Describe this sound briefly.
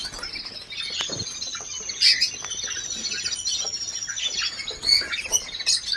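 Canaries singing.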